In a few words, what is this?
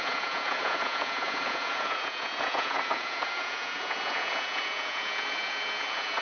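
car engine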